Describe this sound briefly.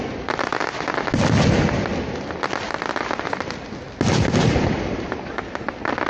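Aerial firework shells bursting one after another.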